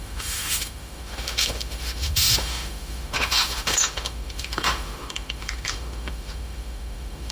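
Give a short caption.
Hands unpacking and handling a quartz clock movement kit: plastic and card packaging crinkling and tearing, with scattered small clicks and taps as parts are set down.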